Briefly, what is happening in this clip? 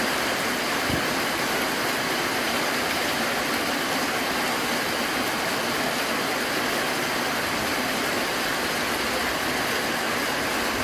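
Steady rain falling on a corrugated roof and wet pavement, an even hiss.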